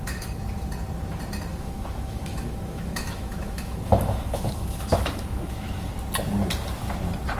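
A few glassy clinks and knocks over a low steady hum, the two loudest about three and a half and four and a half seconds in: a glass tumbler with ice being set down on a side table.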